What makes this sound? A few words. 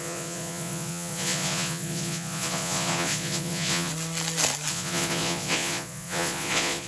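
string trimmer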